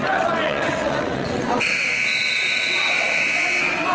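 Gym scoreboard buzzer sounding one steady tone for about two seconds, starting about halfway through, signalling that the wrestling period's clock has run out.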